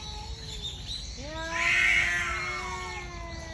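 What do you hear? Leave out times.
Cats yowling.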